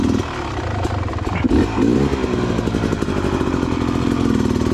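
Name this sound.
dirt bike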